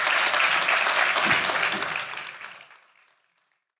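An audience applauding, a dense patter of many hands clapping that fades out about three seconds in.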